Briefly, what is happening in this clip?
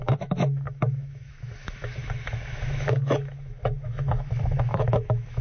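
Action camera in a waterproof housing being handled and dipped in shallow sea water: knocks and splashes against the case.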